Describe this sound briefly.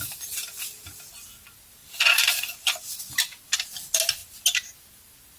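Handling noise from a metal Tonka toy cement truck being turned over in gloved hands: scattered light clicks, clinks and knocks of its steel body and wheels.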